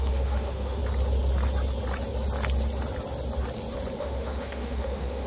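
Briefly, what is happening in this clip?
Insects singing in a steady high drone from the surrounding woods, with footsteps and dogs' paws on a wood-chip trail giving light scattered clicks.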